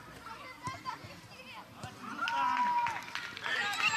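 Children's voices calling and shouting during a youth football match, quieter at first and louder from about halfway, with one drawn-out shout. A few short knocks are mixed in.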